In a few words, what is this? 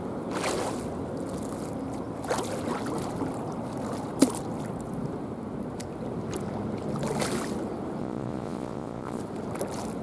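water lapping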